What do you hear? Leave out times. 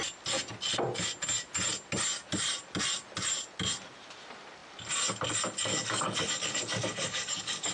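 Repeated hammer blows knocking the sprue and gating off a freshly cast aluminum part.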